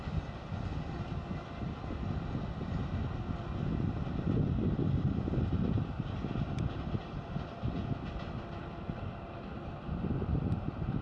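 Container freight train's wagons rumbling and rattling over the rails as the tail of the train moves away, swelling in loudness about halfway through and again near the end.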